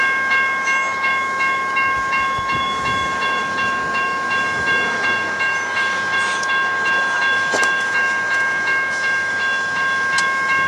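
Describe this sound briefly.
Train of empty coal hopper cars rolling across a steel railway overpass.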